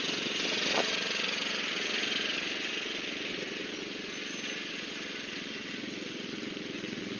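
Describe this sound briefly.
1983 Bolens G11 LT lawn tractor's 11 hp Briggs & Stratton engine, built up with raised compression and a different cam, running steadily under load while mowing.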